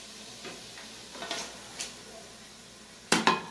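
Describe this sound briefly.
Raw chicken pieces going into a steel pot of hot fried masala.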